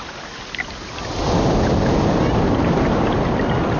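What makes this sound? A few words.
boat wake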